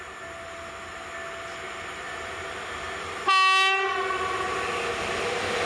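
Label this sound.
train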